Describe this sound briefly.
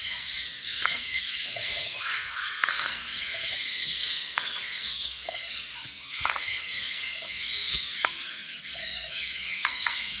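A flock of caged parrots, sun conures among them, chattering and squawking without a break: a dense high-pitched mix of many overlapping calls.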